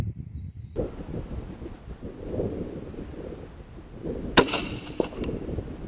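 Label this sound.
rifle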